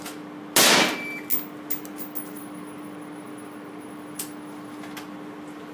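A shot timer's short beep, then about a second later a single suppressed carbine shot, loud and echoing in the indoor range, followed by a few light metallic clinks of the ejected case on the concrete floor. The suppressed shot was too quiet for the shot timer to register.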